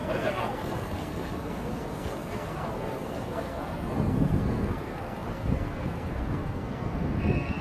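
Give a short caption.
City street ambience: passers-by talking and road traffic.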